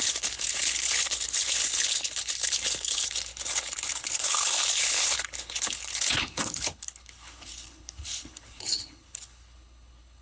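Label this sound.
card pack wrapper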